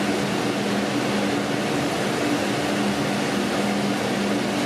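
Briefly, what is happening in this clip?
Steak sizzling on a grill: a steady hiss over a low, even hum.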